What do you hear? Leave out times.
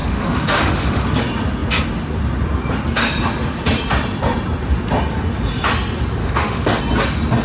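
Passenger train running on the track, heard from an open coach doorway: a steady low rumble with irregular clacks and knocks of the wheels over rail joints and points.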